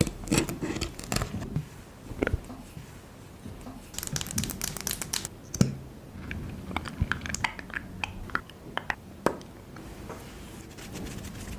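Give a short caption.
Close-miked ASMR tapping and handling: long acrylic nails tapping and scratching on makeup items such as lip gloss tubes, mixed with rustling, crinkling bursts.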